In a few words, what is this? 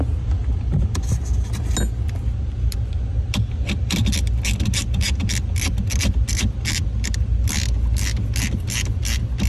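ratchet wrench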